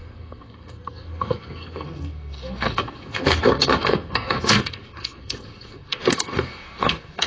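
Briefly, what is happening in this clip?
Scattered metallic clicks, clinks and knocks of hand tools and car parts being worked loose.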